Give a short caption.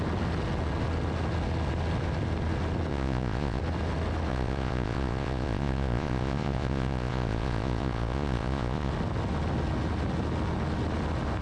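Single-seat FlightStar ultralight airplane in flight: its engine and propeller drone steadily, over a haze of rushing air.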